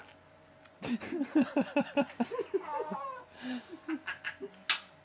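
Laughter: a run of quick, pitched 'ha' pulses lasting about two seconds, followed by shorter calls and two sharp high cries near the end.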